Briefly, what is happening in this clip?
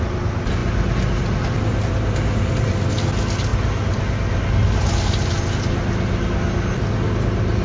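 Fishing boat's engine running steadily at sea, a low, even drone that holds one pitch throughout.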